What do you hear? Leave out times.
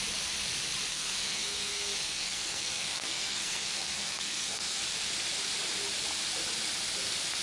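Steady rushing hiss of a tall, thin waterfall splashing onto rocks into its plunge pool.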